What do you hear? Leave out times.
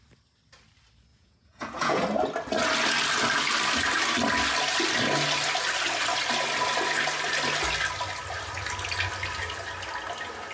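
Crane Rexmont Elite toilet flushing.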